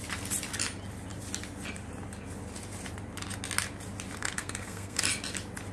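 Sheet of A4 paper rustling and crinkling as it is folded and a flap is tucked into a pocket: a string of short rustles, the loudest about five seconds in, over a faint steady low hum.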